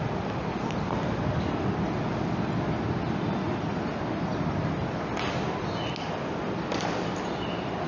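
Marker writing on a whiteboard, a few short scratches and squeaks, mostly in the second half. Steady background noise runs under them.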